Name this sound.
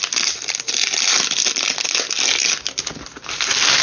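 card pack wrapper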